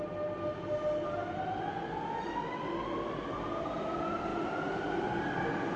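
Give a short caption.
Electric train pulling out of the station: a steady electric hum.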